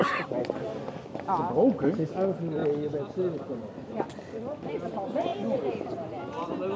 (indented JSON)
{
  "title": "Maastricht, Pays-Bas - Uninvited to a wedding",
  "date": "2018-10-20 15:40:00",
  "description": "Het Vagevuur. After a wedding, a small group of elderly people discuss. They are stilted. The atmosphere is soothing and warm.",
  "latitude": "50.85",
  "longitude": "5.69",
  "altitude": "57",
  "timezone": "Europe/Amsterdam"
}